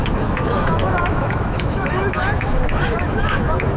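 Players' voices calling out across a football pitch during play, over a steady low rumble, with many short high chirps through the middle.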